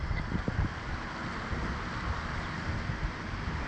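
Wind buffeting the ride's onboard camera microphone: a steady low rushing noise, with a faint knock or two just under a second in.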